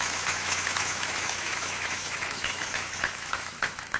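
A congregation applauding, the clapping fading gradually and thinning out to a few separate claps over the last second or so.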